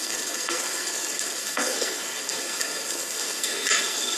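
Thick green moong dal sizzling steadily in a non-stick kadai while a wooden spatula stirs it, with a few short knocks of the spatula against the pan, the loudest near the end.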